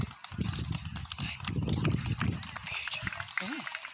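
Uneven low buffeting rumble on the microphone, loudest in the middle, with scattered faint clicks and faint background voices.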